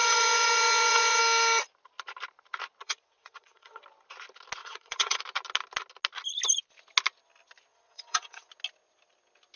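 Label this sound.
tape measure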